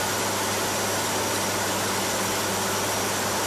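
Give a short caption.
Steady in-flight drone heard inside the cockpit of a WC-130J Hercules turboprop: a constant low engine hum under an even hiss of airflow.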